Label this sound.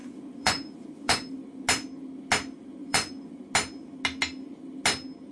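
hammer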